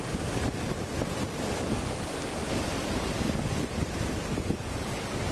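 Ocean surf washing onto a sandy beach, a steady rush of breaking waves, with wind buffeting the microphone.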